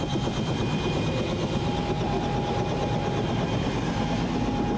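Helicopter running close by with its rotor turning: a steady turbine whine over a loud, rapid, rhythmic rotor chop.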